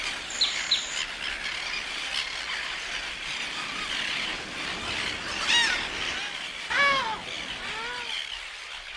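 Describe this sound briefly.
Greater crested tern colony: a steady din of many terns calling.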